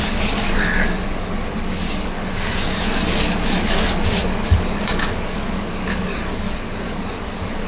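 Hands pressing and rubbing a round of wheat dough flat on a floured countertop: soft, faint rubbing with a couple of light knocks past the middle, over a faint steady hum.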